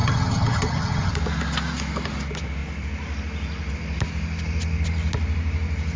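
A basketball bouncing on a hard outdoor court, three sharp knocks in the second half, over a steady low engine drone from a machine running nearby.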